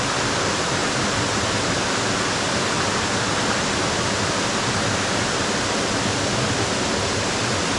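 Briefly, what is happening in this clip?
Steady rush of a stream cascading over bare rock.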